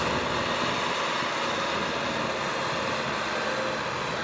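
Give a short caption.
Kubota M6040 tractor's diesel engine running steadily under load while its rear rotary tiller churns through wet paddy mud.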